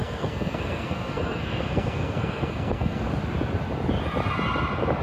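Toei Asakusa Line subway train running alongside the station platform at close range: a loud, steady rumble of wheels and running gear. A faint higher-pitched tone joins briefly near the end.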